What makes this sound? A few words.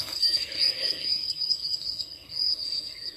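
bird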